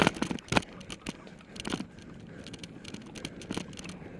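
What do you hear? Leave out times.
Mountain bike rattling and clattering over a rough dirt trail, with a continuous run of knocks and jangles and tyre noise on the ground.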